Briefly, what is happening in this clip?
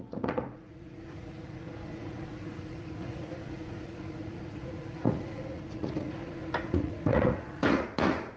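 Claw hammer striking wooden frame pieces, knocking the joints of a small wooden chair frame together. The blows come in runs of several quick knocks separated by pauses.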